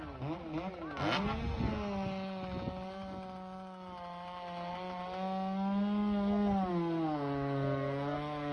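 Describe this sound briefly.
Two-stroke chainsaw running at high revs through a log cut.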